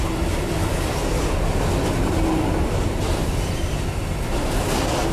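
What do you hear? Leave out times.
A DB electric locomotive passes close by with a loud humming whine that drops slightly in pitch as it goes past. A long iron ore train of hopper wagons follows, rolling by with a steady rumble of wheels and occasional clacks over the rail joints.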